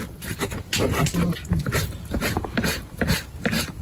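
Knife chopping cucumber on a plastic cutting board: irregular short knocks, two or three a second.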